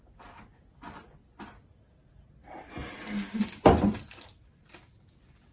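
A snack being bitten and chewed: a few short crunches about half a second apart, then a rustle and a sharp knock about four seconds in.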